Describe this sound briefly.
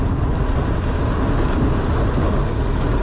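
Wind rushing over the microphone of a road bike descending at speed, a steady loud rush mixed with tyre and road noise, with a couple of brief ticks.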